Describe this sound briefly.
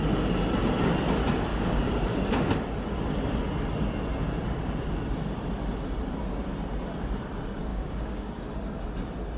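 R160A New York City subway train running through the station.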